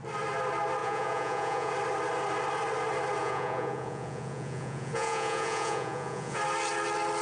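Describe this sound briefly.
Air horn of a Norfolk Southern SD70M-2 diesel locomotive sounding three blasts for a grade crossing.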